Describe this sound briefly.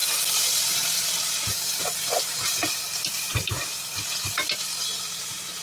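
Pieces of raw meat sizzling in hot oil with chopped onion in a pot, with the wooden spoon stirring and knocking. Light clicks come first.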